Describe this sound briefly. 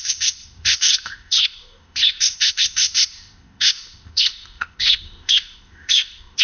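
Pet cockatiel and budgerigar chirping.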